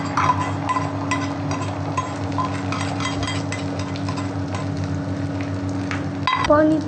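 Beaten egg sizzling and crackling in hot oil on a flat iron griddle (tawa). A knife scrapes and taps the last of the egg out of a steel bowl.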